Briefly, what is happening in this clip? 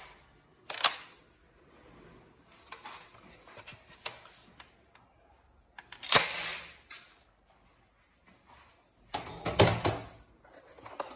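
A plastic toy sniper rifle handled: irregular clicks and clacks of its hollow plastic body and parts.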